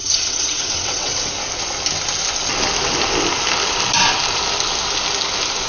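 Maggi noodle-coated potato donuts deep-frying in hot oil in a kadai: a steady, even sizzle of oil bubbling around them. A single sharp click about four seconds in.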